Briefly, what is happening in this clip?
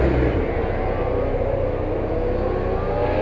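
Motorcycle engine running at low speed, heard from on board while riding slowly.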